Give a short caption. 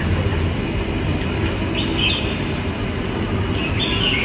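Eating sounds: chewing and short crunchy bites of fried dried fish and rice eaten by hand, with scattered sharp clicks, over a steady low hum.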